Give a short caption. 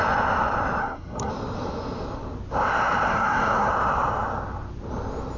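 A man breathing deeply and slowly while holding a seated forward fold.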